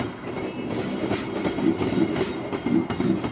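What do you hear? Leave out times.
Passenger train coaches rolling past close by: a steady rumble of steel wheels on the rails, with clickety-clack clicks from the wheels crossing rail joints and a faint thin whine from the wheels.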